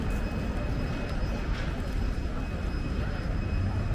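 Outdoor street ambience: a steady low rumble with indistinct voices of passers-by and a faint steady high-pitched tone.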